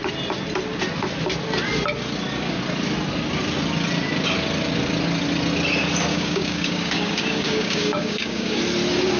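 Wooden pestle pounding in a clay mortar, quick knocks about four a second that thin out after about two seconds into scraping and mixing with a spoon and the pestle. Street traffic runs underneath as a steady low rumble.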